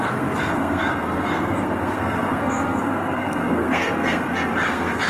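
Short, quack-like animal calls: a few scattered ones, then a quick run of about six about three and a half seconds in. Under them is a steady low rumble.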